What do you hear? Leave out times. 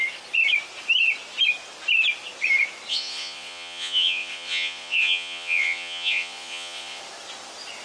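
American robin singing.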